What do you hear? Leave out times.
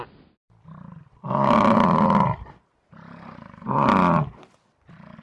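Several different animal calls cut back to back.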